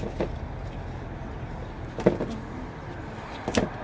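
Gloved hands working a pothos cutting and potting soil in a plastic pot: a few short knocks and clicks, the sharpest a little past halfway, over a steady low rumble.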